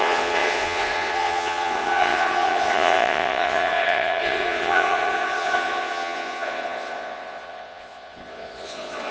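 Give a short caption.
Futsal ball being kicked and bouncing on a sports-hall floor, the knocks echoing in the large hall, with players calling out.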